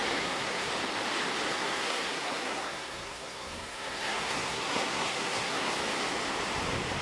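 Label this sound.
ocean waves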